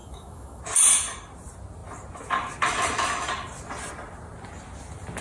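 Lower handle being fitted to a steel vertical climber frame: a sharp metal click with a short ring about half a second in as its spring-loaded pin snaps into place, then a couple of seconds of sliding and rubbing, and a small click near the end.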